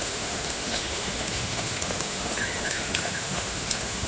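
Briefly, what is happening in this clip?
Outdoor ambience: an even, steady hiss with a thin high-pitched whine, and a few faint bird chirps scattered through it.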